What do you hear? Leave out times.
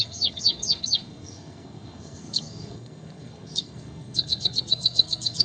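White-headed munia singing.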